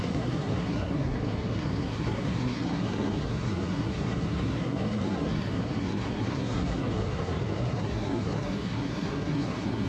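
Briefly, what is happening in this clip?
Aprilia RS 660's parallel-twin engine running at a fairly steady pitch under way, mixed with a steady rush of noise, with no big revs or gear changes.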